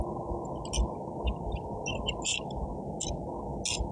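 Gritty granular bonsai soil mix rattling and clicking as it is tipped from a scoop into a plastic pot, in short, scattered, faint bursts.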